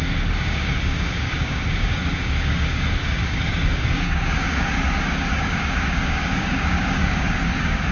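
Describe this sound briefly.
Steady rush and low buffeting of wind over the action camera's microphone as a paraglider flies through the air.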